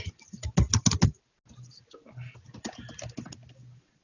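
Typing on a computer keyboard: a quick, loud run of keystrokes in the first second and a half, then fainter, scattered taps.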